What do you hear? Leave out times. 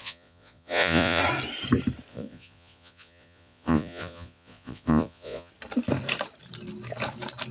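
Boiled crawfish being peeled by hand and eaten up close: shells crack and crunch, and there is wet chewing. It comes in short bursts and sharp clicks with quiet gaps between.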